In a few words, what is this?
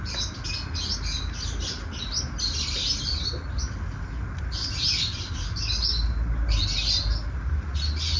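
lovebird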